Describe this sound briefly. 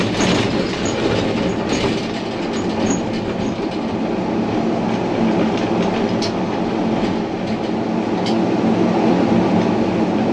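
Tram running along its track: a steady rumble and hum of motors and wheels, with occasional sharp clicks.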